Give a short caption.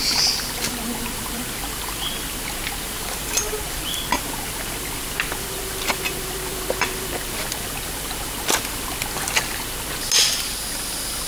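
Stones clicking and knocking as they are handled in a shallow rocky stream over a faint trickle of water.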